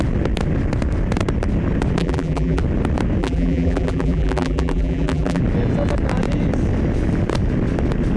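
Heavy wind rush on the microphone of a Bajaj Pulsar RS200 motorcycle at full speed, close to 150 km/h. The wind buffets the microphone steadily, with constant crackling pops, and covers the engine.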